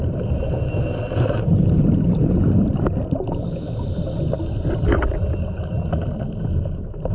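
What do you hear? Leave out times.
Underwater sound picked up through a diving camera's housing: a steady low rumble of moving water, broken several times by stretches of bubbling hiss typical of a scuba diver's regulator breathing.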